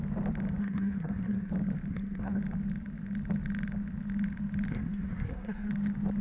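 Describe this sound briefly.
Ride noise of a bicycle on a paved road, heard from a camera mounted on the bike: a steady low hum and rushing noise from tyres and wind, with frequent small clicks and rattles as the bike goes over bumps.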